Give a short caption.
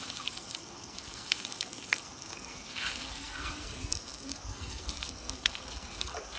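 Shallow water sloshing and trickling, with scattered short clicks and knocks, over a steady high hiss.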